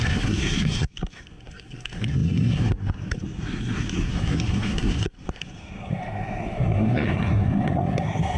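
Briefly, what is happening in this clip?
Scuba diver breathing underwater.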